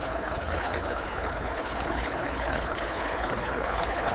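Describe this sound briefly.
Model electric freight train running along its track.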